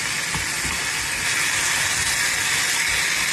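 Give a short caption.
Kimchi and meat sizzling in a hot nonstick wok as they are stir-fried.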